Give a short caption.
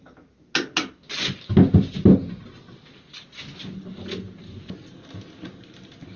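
Hand woodworking with a carpenter's brace and pine boards.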